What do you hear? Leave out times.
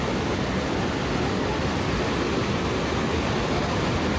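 Mountain river rushing through boulder-strewn rapids: a steady, even rush of white water.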